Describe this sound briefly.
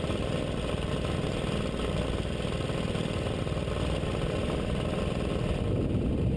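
120cc paramotor engine running steadily in powered flight, with a few brief dips in its upper tones.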